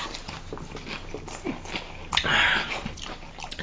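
A person chewing and biting food close to the microphone: faint wet mouth clicks, with one brief louder noise about two and a half seconds in.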